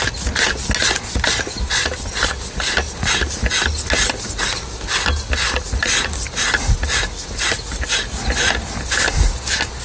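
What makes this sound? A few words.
torque wrench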